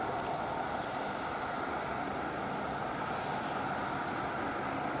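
Boeing 737-500's CFM56-3 turbofan engines running steadily and loudly as the airliner rolls along the ground.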